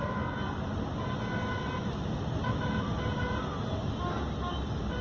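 Background road traffic: a steady hiss of traffic noise with vehicle horns sounding several times, short steady toots coming and going.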